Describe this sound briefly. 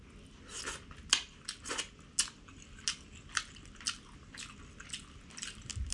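A person chewing and biting food close to the microphone.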